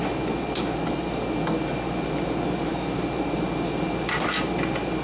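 A few light clicks and taps as LED wire leads are bent and pressed together by hand on a plastic electrical box, the loudest little cluster coming near the end, over steady background noise.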